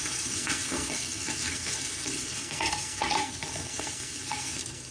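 Egg, tomato and onion mixture sizzling in hot mustard oil in a frying pan, a steady hiss. Several short clicks and scrapes come from the bowl being emptied over the pan, the loudest a little after three seconds in.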